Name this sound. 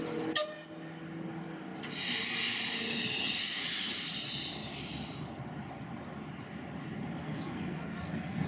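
steam locomotive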